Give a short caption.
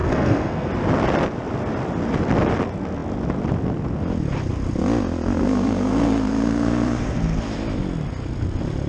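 Motocross bike engine heard from on board, revving up and falling back again and again as the rider accelerates, shifts and brakes around the dirt track.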